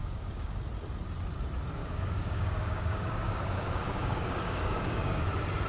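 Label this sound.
machinery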